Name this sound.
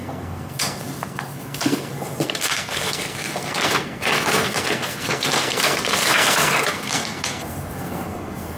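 plastic wrap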